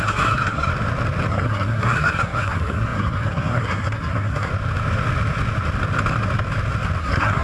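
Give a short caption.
Steady freefall wind noise buffeting a helmet-mounted action camera's microphone.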